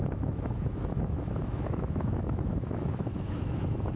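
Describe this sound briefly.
Riding noise from a moving motorcycle: wind rumbling on the microphone over the running engine.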